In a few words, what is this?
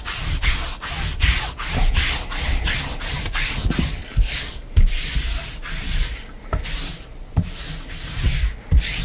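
lint roller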